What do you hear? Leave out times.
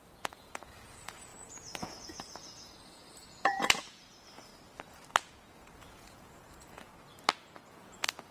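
Wood campfire crackling.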